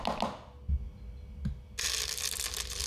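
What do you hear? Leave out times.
A few sharp clicks.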